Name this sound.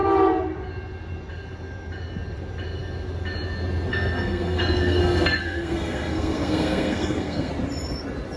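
train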